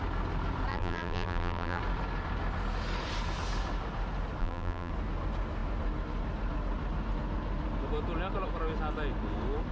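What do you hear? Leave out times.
A bus engine idling steadily close by.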